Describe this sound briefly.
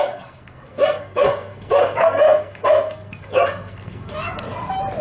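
Several fierce dogs barking loudly and repeatedly in clusters of barks with short pauses between them.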